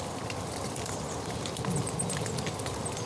At the end of the day, the snow is melting below a majestic beech tree. Recorder hidden in a hole, into the tree, and abandoned alone.
Very discreet : Long-tailed Tit, Common Wood Pigeon, European Green Woodpecker.